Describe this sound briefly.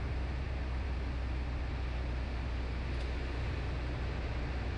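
Piper Cherokee PA-28-161 cabin noise in flight: the four-cylinder Lycoming engine and propeller making a steady loud drone, with rushing air over the airframe.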